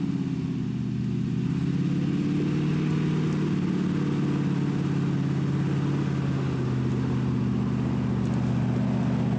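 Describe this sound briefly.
A modified Land Rover Discovery's V8, fitted with a tuned camshaft and a remap, running at low, fairly steady revs as it crawls off-road, its pitch rising and falling a little with the throttle.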